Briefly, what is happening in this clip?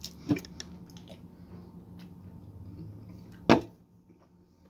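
A few soft ticks and a knock over a low steady hum.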